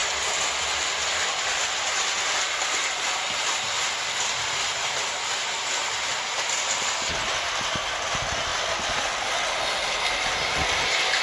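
1912 Märklin gauge 1 electric toy train running on tinplate track: a steady metallic rattle and clatter from the tinplate locomotive and passenger coaches rolling over the rails.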